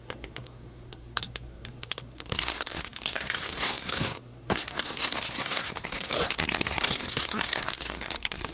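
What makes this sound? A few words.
plastic bag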